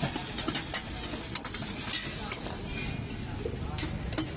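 A metal ladle stirring and scraping sauce in a steel wok, with sharp clinks scattered through, over the steady sizzle of oil deep-frying in the next wok.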